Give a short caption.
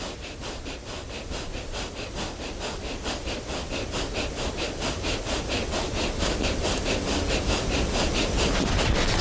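Breath of fire from a yoga practitioner: rapid, forceful exhalations through the nose in a quick, even rhythm, picked up close by a clip-on mic.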